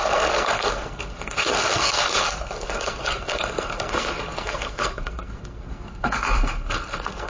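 Plastic packaging crinkling and rustling in bursts, with scattered clicks; the loudest is a sharp snap about two seconds in.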